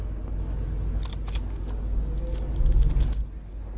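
Computer mouse buttons clicking: several sharp clicks, some single and some in quick clusters, over a low steady hum.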